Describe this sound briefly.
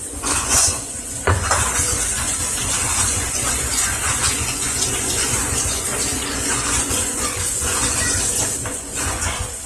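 Water running from a kitchen tap.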